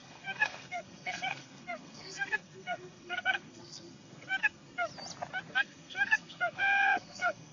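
Buttonquail calls played as a decoy recording for luring the birds: rapid, overlapping short arching chirps, with thin high descending whistles here and there and one louder held note about six and a half seconds in.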